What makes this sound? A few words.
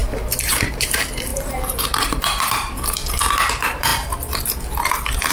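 ice chewing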